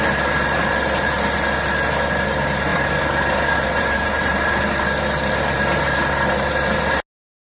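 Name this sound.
drilling rig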